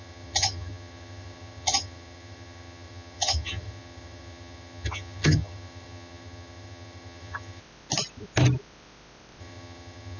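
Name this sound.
mouse and keyboard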